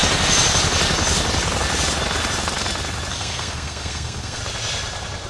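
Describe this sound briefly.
Boeing CH-47 Chinook HC.2 tandem-rotor helicopter flying low past: rapid chop of its two rotors with a high, steady whine from its twin turboshaft engines.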